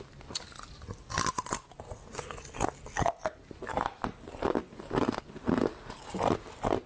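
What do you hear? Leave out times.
A person biting and chewing hard, clear ice cubes.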